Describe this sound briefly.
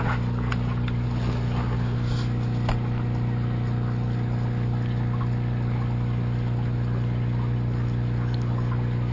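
Steady electrical hum with a faint trickle of water.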